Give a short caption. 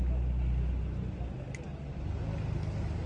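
Road traffic: cars and trucks running slowly past with a deep, steady engine rumble.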